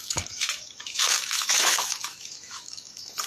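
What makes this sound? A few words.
footsteps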